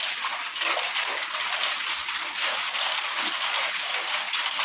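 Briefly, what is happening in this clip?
Lemon juice squeezed by hand, trickling and dripping into a steel bowl of spice powders and oil, as fine patter over a steady background hiss.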